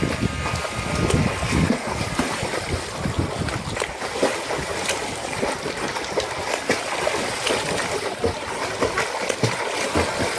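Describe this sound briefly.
Irregular splashing of water from a swimmer's flutter kick and arm strokes doing front crawl in a swimming pool: a continuous wash of small, sharp splashes.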